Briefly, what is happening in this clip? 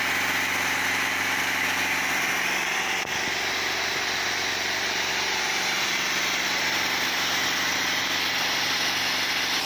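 60-watt CO2 laser cutter cutting plywood: a steady hiss of compressor-fed air blowing through the cutting head, over the hum of the machine's motors.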